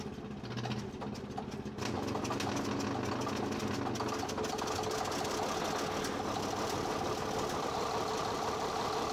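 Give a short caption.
Caterpillar D8H bulldozer's diesel engine being started.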